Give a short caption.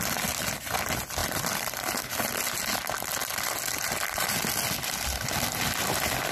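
Clear plastic bag crinkling and rustling continuously as hands handle and open it, full of small crackles.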